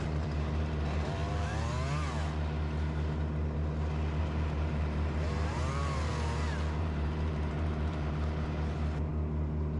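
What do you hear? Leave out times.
An engine runs steadily at constant speed.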